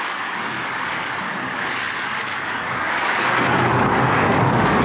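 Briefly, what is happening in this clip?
Steady hiss of rain.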